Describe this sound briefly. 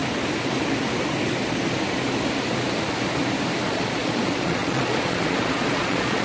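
Small waterfall pouring between boulders into a rock pool: a steady rushing of water.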